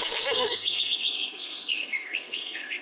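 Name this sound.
goat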